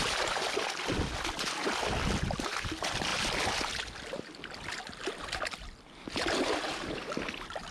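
Shallow river water splashing and sloshing as a landed steelhead thrashes at the gravel edge and is grabbed by hand, with wading boots stepping through the water. The splashing is heaviest over the first few seconds, eases, then picks up again briefly after about six seconds.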